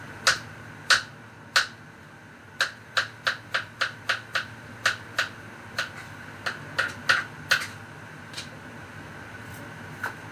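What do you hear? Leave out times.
Knife chopping vegetables on a cutting board.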